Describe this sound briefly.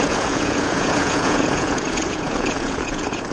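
Small electric motor of a battery-powered Magic Tracks toy car whirring steadily as it drives a train of toy cars along flexible plastic track, with the plastic wheels rattling on the track, heard up close from the train's back car.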